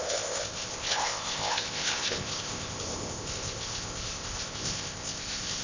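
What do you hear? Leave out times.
Liquid spraying and splashing out of a leaking Liquid Controls M-7-1 flow meter under pump pressure: a steady hiss with a low hum underneath.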